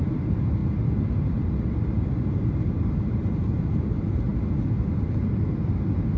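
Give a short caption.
Steady cabin noise of a Boeing 737-800 heard from inside the passenger cabin: a low, even rumble of its CFM56 jet engines and airflow that holds constant without change.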